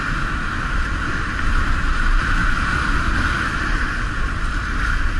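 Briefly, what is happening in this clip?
Steady rush of whitewater rapids around an inflatable kayak running them, with a low rumble underneath.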